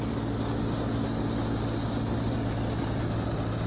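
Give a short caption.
A tractor-driven groundnut thresher running steadily: a constant low engine hum with an even machine clatter over it, holding the same pace throughout.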